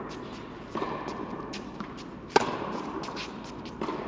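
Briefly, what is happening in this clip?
Tennis ball being hit back and forth in a baseline rally on an indoor hard court.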